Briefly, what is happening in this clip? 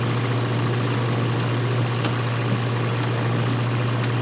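Light aircraft's piston engine and propeller droning steadily in flight.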